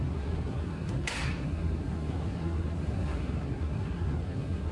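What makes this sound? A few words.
circuit breaker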